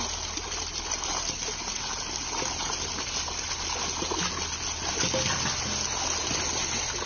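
Water trickling and splashing steadily, with a steady low hum underneath.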